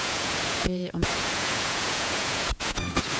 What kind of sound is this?
Sound effects > Objects / House appliances
Radio static 2
Radio static that was recorded sometime in 2022 using a Zoom H1 plugged into the aux output of a Tivoli analog radio.
am, fm, frequency, radio